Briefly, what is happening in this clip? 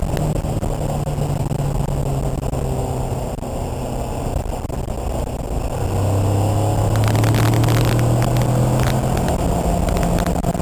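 Motorcycle engine breathing through a homemade free-flow muffler, heard from the rider's seat.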